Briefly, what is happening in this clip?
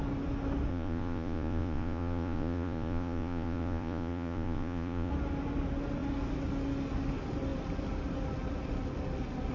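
Electric bike motor whining steadily as it drives the bike.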